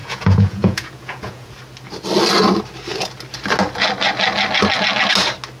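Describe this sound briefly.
Plastic clicking and clattering as pink plastic cups and a plastic basin are handled on a countertop.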